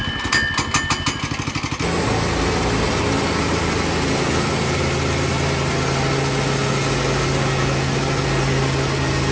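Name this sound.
small engine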